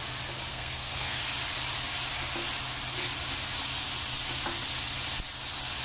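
Okra sizzling in hot oil in a stainless steel pan as a yogurt and spice mixture cooks in, a little louder about a second in. A wooden spatula stirs, knocking against the pan about five seconds in.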